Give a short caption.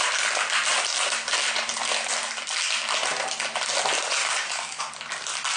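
Fast, continuous plastic clicking and crinkling: the layers of a MoYu WeiLong GTS 3x3 speedcube being turned in the hands, and clear plastic wrapping being crumpled and pulled off a new cube.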